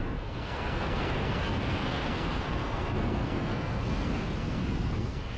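Small surf waves breaking and washing up a sandy beach in a steady rush, with wind buffeting the microphone.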